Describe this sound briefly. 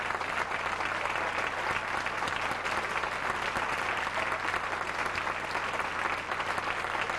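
Concert audience applauding steadily: dense, even clapping that holds at one level throughout.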